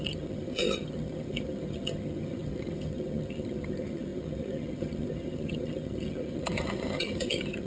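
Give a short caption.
A metal spoon scooping stew from a skillet into a ceramic bowl: faint scrapes and small wet sounds over a steady low hum.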